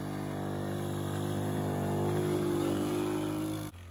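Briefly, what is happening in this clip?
Tao Tao 200cc ATV's single-cylinder four-stroke engine revving up and down as the quad is driven through snow.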